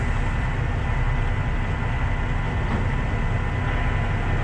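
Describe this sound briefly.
Heavy diesel dump truck engine idling steadily, heard from inside the cab.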